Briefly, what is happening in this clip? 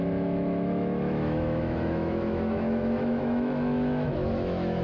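A motor vehicle engine running loudly.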